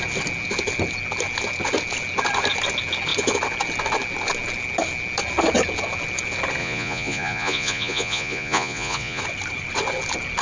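Grated coconut being squeezed and pressed by hand in metal bowls and a stainless colander to extract the coconut milk: scattered scrapes, rustles and taps, with two sharper knocks of the plastic container against the metal in the first half. A steady high-pitched tone sounds throughout.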